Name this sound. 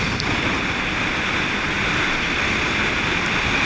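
vehicle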